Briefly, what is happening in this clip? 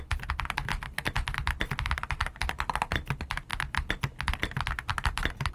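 Fast continuous typing on a stock Tiger Lite mechanical keyboard with a clear case, Akko CS Vintage White linear switches and MT3 /dev/tty keycaps: a dense run of keystroke clacks.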